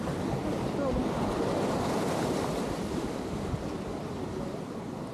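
Ocean surf: a wave washes in along the shore, swelling to its loudest about two seconds in and then easing off, with wind on the microphone.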